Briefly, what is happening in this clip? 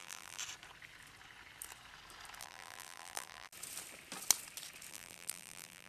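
Water spinach stems rustling and snapping with light crackles as they are broken by hand.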